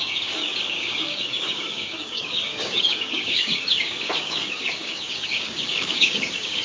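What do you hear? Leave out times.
Dozens of week-old chicks, layer and meat breeds, peeping continuously in a dense, high-pitched chorus.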